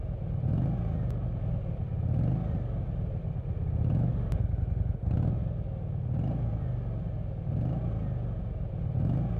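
Motor vehicle engine running, a steady low rumble with small swells in level.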